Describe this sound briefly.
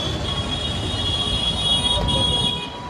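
Busy street traffic: a steady rumble of engines with vehicle horns tooting several times through it, and voices of passers-by mixed in.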